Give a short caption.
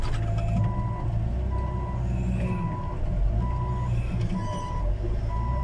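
Heavy earthmoving machine's engine running steadily, heard from inside its cab, with a couple of loud knocks from the machine at work.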